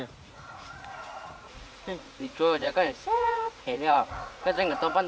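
Speech: a young man talking in Hmong, with a pause of about two seconds near the start.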